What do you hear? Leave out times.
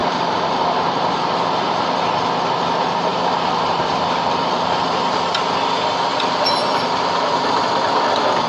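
Small electric flat-die feed pellet mill running steadily, its rollers pressing feed mash through the die into pellets, with a few sharp clicks.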